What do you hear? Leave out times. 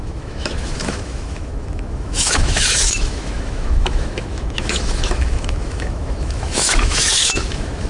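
A long-handled pole pruner working in a bare cherry tree's crown.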